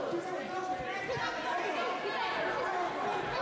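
Arena crowd chatter: many voices talking and shouting at once.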